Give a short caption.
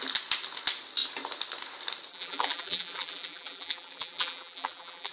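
Hot oil crackling and sizzling as a steel strainer of deep-fried sago pearls is lifted out of the wok and held over it to drain, with a few sharper clicks.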